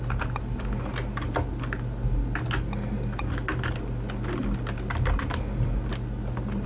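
Typing on a computer keyboard: irregular key clicks at an uneven pace, with a few sharper strokes.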